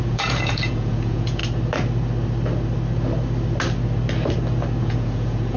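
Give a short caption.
A handful of light, scattered clicks and taps from small objects being handled.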